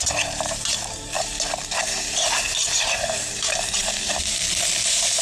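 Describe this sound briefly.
Onions frying in olive-oil-rich pesto in a pan.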